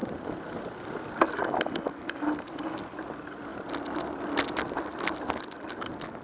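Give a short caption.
Riding noise picked up by a bicycle-mounted camera: a steady rush of wind and road noise.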